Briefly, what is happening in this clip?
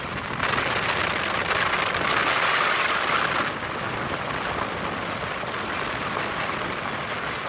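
A MEMU electric passenger train running at speed, heard from on board: a steady rushing of wheels on the track and passing air.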